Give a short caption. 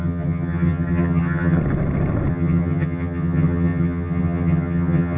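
Robinson R44 helicopter's Lycoming six-cylinder piston engine and rotor running, heard from inside the cabin as a steady loud drone with a low hum.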